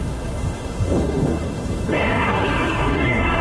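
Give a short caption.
Heavy rain falling steadily.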